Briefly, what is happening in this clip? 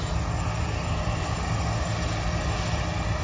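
Claas Lexion 460 combine harvester working through wheat, its engine a steady drone.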